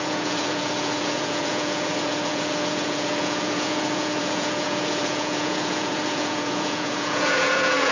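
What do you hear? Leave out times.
Abaca decorticating machine running with a steady pitched hum.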